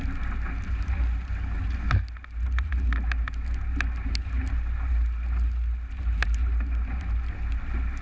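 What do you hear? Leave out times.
Wind buffeting the camera microphone in a heavy rumble over the rush of water along the hull of a 29er skiff planing fast in strong wind. Spray ticks on the camera housing again and again.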